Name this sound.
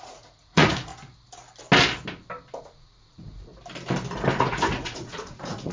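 marbles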